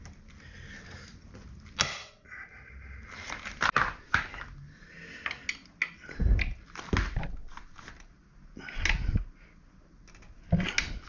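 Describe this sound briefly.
Spanner, screwdriver and bolt knocking and clicking against the rear shock absorber and swingarm mount of a Royal Enfield Interceptor 650 as the new shock is offered up and its lower bolt worked into line. Irregular knocks and taps throughout.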